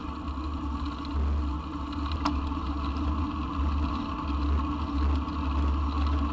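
Wind buffeting the action camera's microphone on a moving mountain bike, over the steady rumble of knobby tyres rolling on a rough country road; a single short click about two and a half seconds in.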